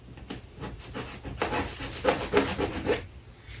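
Masking tape being pressed and rubbed down onto a painted canvas with the fingertips: faint, scratchy rubbing in short strokes, with a small click about half a second in.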